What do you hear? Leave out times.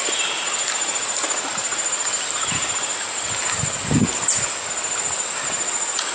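Insects chirring in the forest: a steady high-pitched trill.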